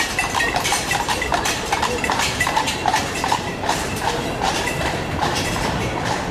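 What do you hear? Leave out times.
Hooves of a pair of carriage horses clip-clopping on the road as a horse-drawn carriage passes, a fast, steady run of sharp knocks.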